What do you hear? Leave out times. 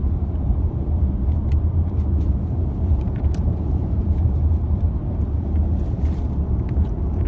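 Steady low rumble of road and engine noise from a moving 2017 Ford Explorer, heard from inside the cabin, with a few faint clicks now and then.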